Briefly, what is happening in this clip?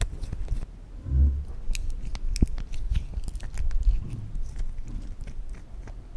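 Small glass nail polish bottles and their brush caps being handled.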